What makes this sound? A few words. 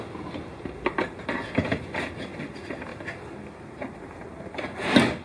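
hand tool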